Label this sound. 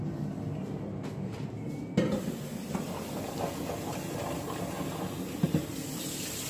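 dishes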